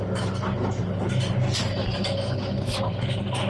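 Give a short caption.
LG 1409TDS6 direct-drive front-loading washing machine running a short cotton programme: a steady low hum with many irregular clicks and knocks throughout.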